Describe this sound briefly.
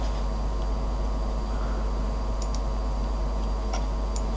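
Steady electrical hum, with a few faint, sharp computer mouse clicks scattered through.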